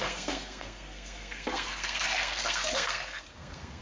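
Water sloshing and splashing in a darkroom processing tray as hands slide a photographic print around in it, coming in uneven swells.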